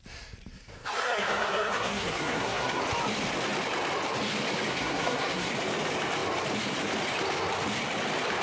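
A passenger train's horn sounds briefly, starting suddenly about a second in, then the steady, loud rushing and rattling of a double-decker commuter train passing close by.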